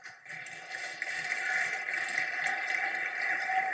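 Audience applauding, building up over the first half-second, then steady, and cut off suddenly at the end.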